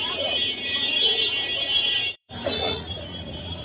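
A high-pitched electric vehicle horn held steadily for about two and a half seconds. It cuts out for a moment and then sounds again more weakly for about a second, over street traffic and voices.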